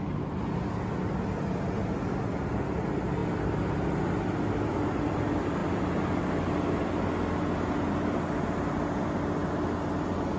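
Large trailer-mounted containerized generator set running, a steady, pretty loud engine drone with a constant low hum.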